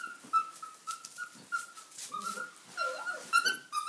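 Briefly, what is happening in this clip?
Tibetan mastiff puppies yelping and whining as they play-fight: two short falling yelps.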